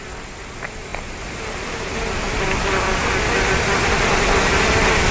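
Steady outdoor noise at a nest-camera microphone, with a faint, even buzz through it, swelling gradually louder. Two faint ticks come about half a second in.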